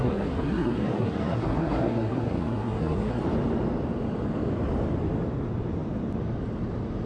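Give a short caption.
New York City subway Q train pulling out of the station and running past along the platform: a loud, steady rumble of wheels and motors with a low hum.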